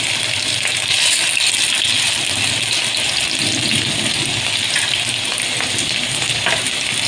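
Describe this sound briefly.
Minced-meat kebabs shallow-frying in oil on a hot tawa: a steady sizzle with small crackles and pops.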